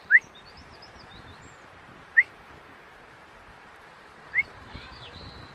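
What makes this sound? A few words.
songbird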